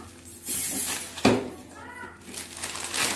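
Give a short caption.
Bubble wrap and plastic packaging rustling and crinkling as an oven tray is pulled out of its cardboard box.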